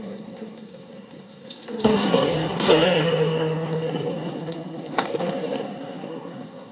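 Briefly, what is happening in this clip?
Springs of an open spring reverb tank struck and scraped with a wire, each hit a metallic clang that rings on and slowly dies away.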